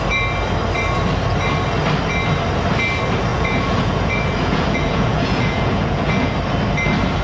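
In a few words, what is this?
freight train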